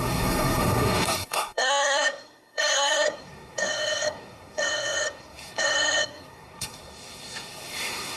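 Philips Magnavox clock radio alarm beeping five times, one half-second beep a second, the first two louder. Before it, a rising whoosh ends in a sharp hit. A single click follows the beeps.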